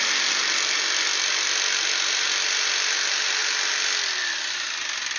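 Black & Decker electric jigsaw running and cutting through a small piece of wood. About four and a half seconds in its pitch drops and it grows quieter.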